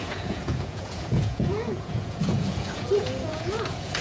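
Scattered, quiet children's voices and shuffling movement, with a couple of soft thumps a little over a second in.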